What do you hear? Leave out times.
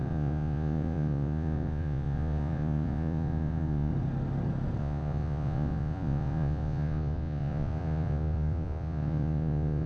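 ATV engine running steadily at cruising speed while riding along a dirt trail, with road noise over it.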